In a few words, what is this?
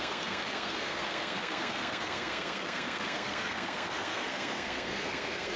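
stream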